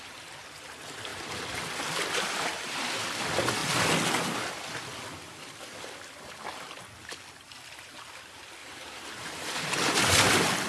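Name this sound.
water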